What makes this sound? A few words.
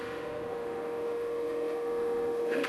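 horn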